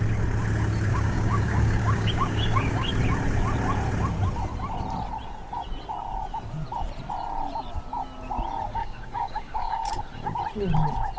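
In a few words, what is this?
animal call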